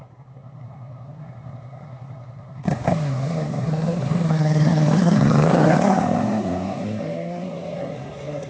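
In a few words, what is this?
motorcycle exhaust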